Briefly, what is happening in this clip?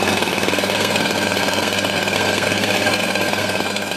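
Rebuilt Jonsered two-stroke chainsaw firing up on its first start after a full rebuild and running steadily at idle through its first heat cycle.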